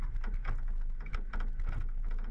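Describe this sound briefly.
A 4x4 off-road vehicle driving over a muddy dirt road, heard from a camera on its hood: a steady low rumble of engine and wind.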